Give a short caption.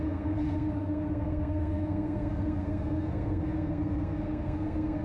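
Vintage electric train running through an underground tunnel, heard from inside the driver's cab: a steady electrical hum over wheel and rail running noise with faint clicks.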